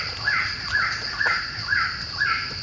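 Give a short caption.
Forest ambience: many birds calling in a dense, quick, overlapping chatter.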